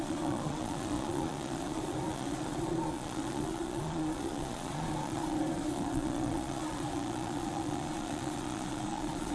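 Motor vehicle engine running steadily under load, with a constant droning tone over a rumble.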